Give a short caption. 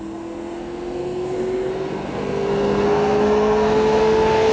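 Ford Mustang GT V8, fitted with headers, a catted H-pipe and Flowmaster mufflers, approaching at full throttle, its exhaust note rising steadily in pitch and getting louder.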